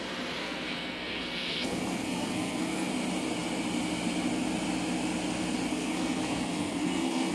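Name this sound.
backhoe engine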